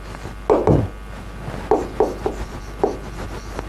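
Pen tapping and knocking against a writing board as handwritten characters are written: about seven short, sharp taps at uneven intervals, the loudest near the start.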